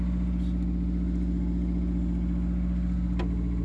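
Car engine idling steadily with an even low hum, with one short sharp sound about three and a half seconds in.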